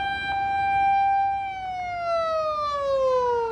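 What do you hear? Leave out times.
A fire-rescue truck's siren passing close by, wailing.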